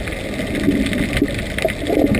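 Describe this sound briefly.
Muffled underwater sound heard through a camera's waterproof housing.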